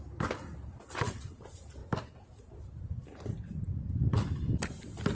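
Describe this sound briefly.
Basketball dribbled on asphalt: a string of irregular bounces, each a sharp thud.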